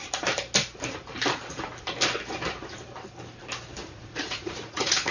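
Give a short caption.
Scissors snipping and a plastic Hello Panda cookie bag crinkling as it is cut and pulled open.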